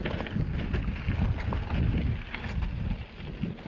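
Mountain bike rolling along a rocky dirt singletrack: the tyres crunch over dirt and stones, with scattered clicks and rattles from the bike, over a low rumble of wind buffeting the microphone.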